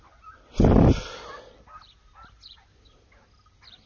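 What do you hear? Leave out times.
Distant hunting hounds giving tongue on a hare's trail, a steady run of short yelps and bays.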